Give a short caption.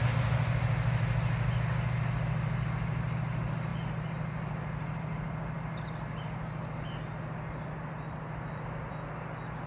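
Diesel train engine throbbing as the train passes close by.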